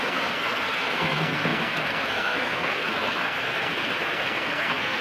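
Heavy rain pouring down on the metal-sheeted market sheds, a loud, steady rushing hiss.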